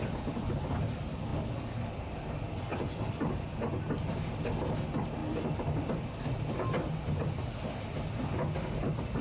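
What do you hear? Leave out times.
Narrow-gauge train on the move behind the steam locomotive Linda: a steady running rumble of wheels on rail with the hiss of steam, and a fast, even beat that grows plainer in the later part.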